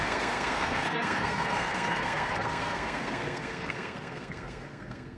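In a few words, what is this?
audience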